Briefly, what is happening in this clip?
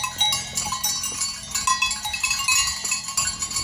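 Bells worn by grazing Alpine livestock clanking and ringing irregularly as the animals move, with several overlapping bell tones. Low rumbling thumps come and go underneath.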